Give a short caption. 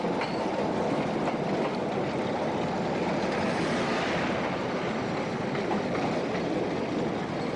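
Narrow-gauge steam train passing close by: a loud, continuous rumble and clatter of the locomotive and its carriages.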